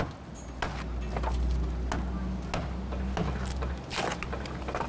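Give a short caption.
Tools striking an oak trunk being carved.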